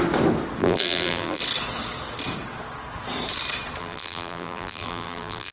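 Steel hand tools and machine parts clinking and scraping against each other as bolts are worked loose at a boring mill's spindle head, in about eight irregular knocks and scrapes, the loudest about half a second in. The sound cuts off suddenly near the end.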